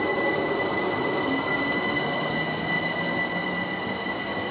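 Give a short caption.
London Overground Class 378 Capitalstar electric train pulling out and moving away, its wheels rumbling on the rails under a steady high-pitched whine.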